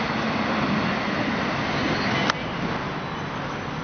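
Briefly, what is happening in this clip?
Siemens Combino low-floor trams running through a covered, sunken tram stop: steady rumble of wheels on rail, with a thin high wheel squeal in the first part as a tram takes the curve.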